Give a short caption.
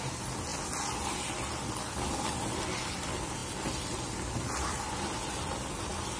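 Steady sizzling and bubbling of thickened custard halwa cooking in ghee in a nonstick kadhai, stirred with a silicone spatula. The halwa is at the stage where it is starting to release its ghee.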